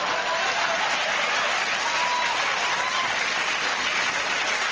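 Studio audience applauding steadily, with a few voices rising above the clapping.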